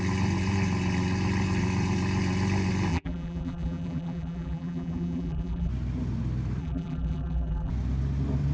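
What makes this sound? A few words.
car engine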